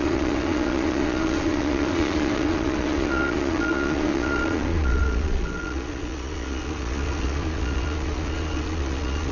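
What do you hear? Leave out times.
Heavy diesel logging equipment running steadily, its back-up alarm beeping in three runs of evenly spaced beeps.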